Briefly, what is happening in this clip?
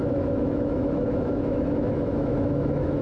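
LET L-410 twin-turboprop engines and propellers heard from inside the cockpit in cruise descent.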